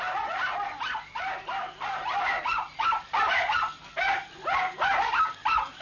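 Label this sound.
dog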